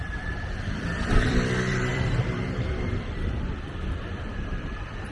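A motor vehicle engine passing close by on a city street. It starts suddenly about a second in, is loudest there and fades over the next two seconds, over a steady hum of street noise.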